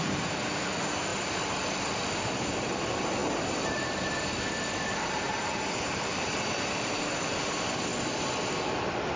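Steady mechanical drone of a tandem hydraulic press brake running as its upper beam rises, with a brief faint whine about three and a half seconds in.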